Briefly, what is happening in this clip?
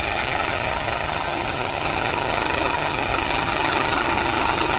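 Eurocopter AS365 Dauphin twin-turbine helicopter flying in to land, its rotor and turbine noise growing steadily louder as it closes in and settles into a hover.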